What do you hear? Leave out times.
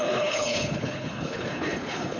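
R160A-2 subway train pulling into an underground station: a steady rumble of cars and wheels on the rails, with high, steady wheel squeal.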